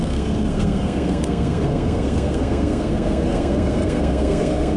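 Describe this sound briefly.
Bus engine and drivetrain heard from inside the bus as it moves slowly.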